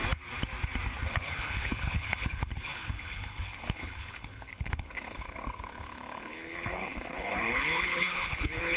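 Kawasaki KX125 two-stroke motocross engine revving up and down as the rider works the throttle, under heavy wind buffeting on the microphone. The engine pitch falls near the start and climbs steadily from about six seconds in.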